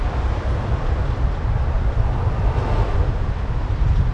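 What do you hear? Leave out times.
Steady low wind rumble on the microphone of a camera riding along on a bicycle, over the noise of street traffic from passing cars and vans.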